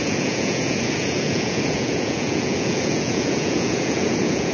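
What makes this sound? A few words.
ocean waves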